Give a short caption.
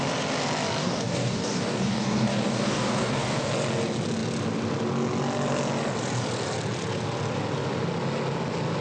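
A pack of classic-bodied dirt-track race cars running at racing speed, a continuous engine drone whose pitch swells and bends several times as cars pass.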